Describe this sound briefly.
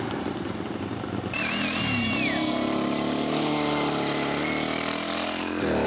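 Racing lawn mower engines running and revving on the track, their pitch rising and falling.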